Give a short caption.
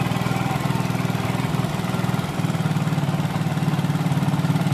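Hero Glamour 125's single-cylinder four-stroke engine running steadily at a fast idle.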